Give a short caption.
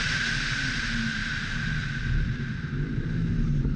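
Audi RS4 engine accelerating hard from a standing start and running at high revs, its pitch rising and falling.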